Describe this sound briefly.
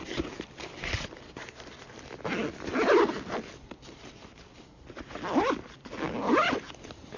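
Zipper of a Bach Daydream 35 hiking backpack's front-opening panel being pulled shut, in two long sweeping pulls, with fabric rustling as the pack is handled.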